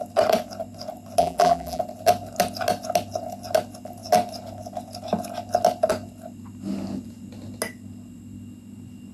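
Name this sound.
spoon stirring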